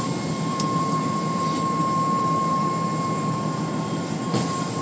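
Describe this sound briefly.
Automatic car wash machinery running: a steady mechanical drone with a constant hum and scattered clicks and knocks.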